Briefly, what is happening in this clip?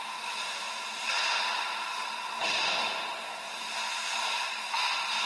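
Ice hockey play: three sharp impacts of puck, sticks or boards.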